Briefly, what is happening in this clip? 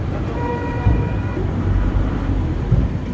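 Low, steady rumbling background noise at a roadside food stall.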